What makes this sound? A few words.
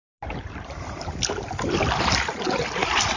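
kayak paddle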